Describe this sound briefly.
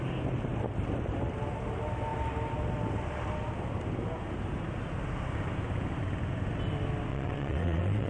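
Motorcycle riding through street traffic: the engine running steadily under heavy wind noise on the microphone.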